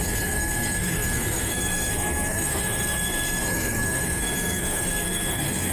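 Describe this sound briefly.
Steady hiss and hum with a few high, steady whining tones, unchanging throughout.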